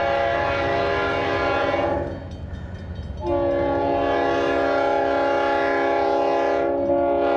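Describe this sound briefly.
Multi-note air horn of a Union Pacific EMD E9 diesel passenger locomotive blowing two long blasts.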